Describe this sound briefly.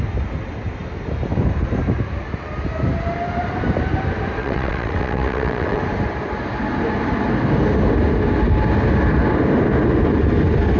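Boeing 777-300ER's GE90 turbofans running at high power.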